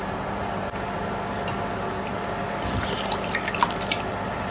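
Pot of chicken in hot water bubbling on the stove: a scatter of small liquid pops and drips starting about three seconds in, over a steady low hum.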